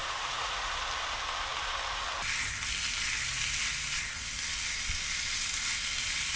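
Dried eggplant strips sizzling as they are stir-fried in an oiled frying pan with soup soy sauce. The sizzle is a steady hiss that turns abruptly brighter and higher about two seconds in.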